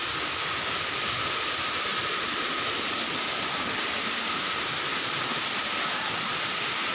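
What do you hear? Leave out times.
Steady rush of water from a rocky forest stream and waterfall.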